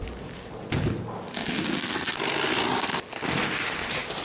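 Bubble wrap rustling and crinkling as it is pulled and peeled off a cardboard box, with a thump about a second in and a louder one past the middle.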